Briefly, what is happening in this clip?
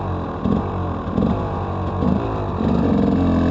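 Enduro dirt bike engine revving up and down under constantly changing throttle as the bike is ridden over rough forest ground, with occasional knocks from the chassis.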